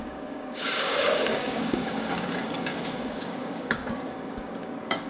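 Crushed canned tomatoes poured into hot olive oil in a stainless steel saucepan. A loud sizzle breaks out about a second in and settles into a steady sizzle. A couple of sharp metal clinks come from the utensil and bowl against the pan.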